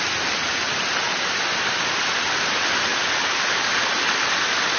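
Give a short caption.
Hill river in high flow after rain, rushing and splashing over boulders in a steady rush of white water that grows slightly louder as it goes on.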